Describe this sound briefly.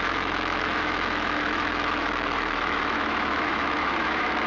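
Ariel VH500 Red Hunter's single-cylinder four-stroke engine running steadily as the motorcycle rides along.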